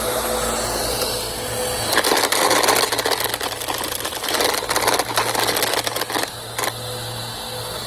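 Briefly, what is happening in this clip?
Bissell PowerForce upright vacuum cleaner running steadily as it is pushed over dry grass and bare dirt.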